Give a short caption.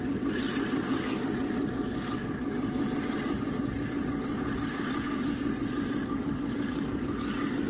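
Chinese diesel locomotive's engine running steadily as it hauls a train of loaded wagons.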